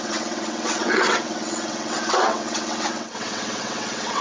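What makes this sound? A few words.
brazing torch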